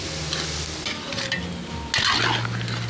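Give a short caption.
Goat kaldereta sizzling in a pot while it is stirred, with a spoon clinking and scraping against the pot many times.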